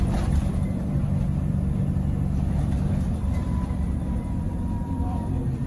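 Alexander Dennis Enviro400 double-decker bus heard from inside the passenger saloon, its engine and drivetrain giving a steady deep drone as it drives along. A faint high whine comes in for about two seconds past the middle.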